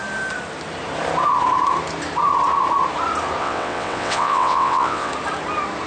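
Zebra dove (perkutut) cooing: three drawn-out, even-pitched coo notes, each about half a second long, with a short note after the second.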